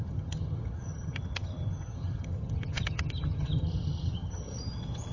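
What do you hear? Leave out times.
Gray squirrel crunching dried corn kernels: sharp clicks in scattered clusters.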